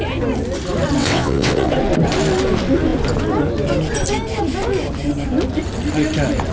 Timegun at the Roundhouse, Fremantle
Timegun sounding at the Roundhouse